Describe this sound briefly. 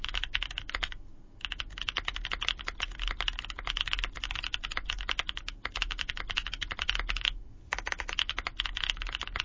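Continuous typing on a Mode65 aluminium stack-mounted custom mechanical keyboard with lubed Gazzew Boba U4T tactile switches, a POM plate and GMK keycaps: a dense stream of keystroke clacks with a few brief pauses.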